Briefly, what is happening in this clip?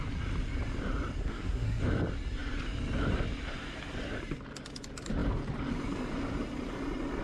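Mountain bike ridden over a rough technical dirt trail: continuous rumbling noise of the tyres and rattling of the bike, with frequent knocks and clicks over the bumps.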